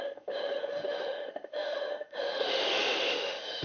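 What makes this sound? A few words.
steam iron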